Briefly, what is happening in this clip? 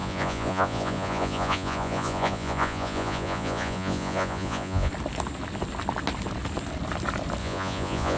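Large pot of meat and broth at a rolling boil over an open wood fire: a dense, steady bubbling dotted with small pops.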